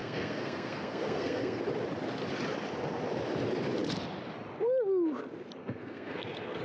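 Whitewater rapids rushing steadily around a kayak, with paddle strokes splashing through. About two-thirds of the way through, a short loud vocal whoop rises and then falls in pitch.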